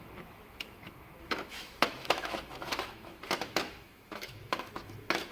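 Irregular clicks and taps of plastic connectors and cables being handled and plugged in against a TV's sheet-metal back chassis, a few close together at a time.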